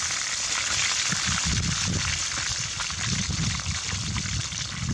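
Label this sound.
frying oil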